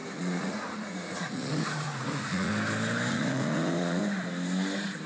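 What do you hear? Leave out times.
Car drifting on wet tarmac: its engine revs up and down over and over as the throttle is worked through the slide, with a constant hiss of sliding tyres.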